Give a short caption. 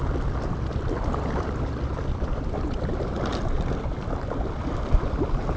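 Wind buffeting the camera microphone by open water: a steady low rumble that rises and falls a little.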